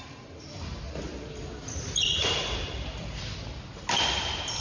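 Badminton rally: rackets striking the shuttlecock and players' shoes squeaking on the court floor. A few short squeaks come around two seconds in, and the sharpest, loudest hit about four seconds in.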